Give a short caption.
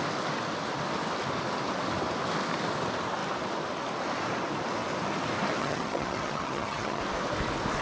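Steady rush of a shallow mountain trout stream running over rocky riffles.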